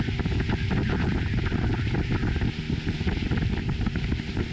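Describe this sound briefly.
Motorboat under way at speed: a loud, steady rush of wind on the microphone and water past the hull, with the engine's hum faintly underneath.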